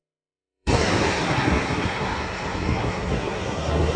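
A moment of dead silence at the cut, then steady outdoor background noise, an even hiss over a low rumble, with nothing standing out.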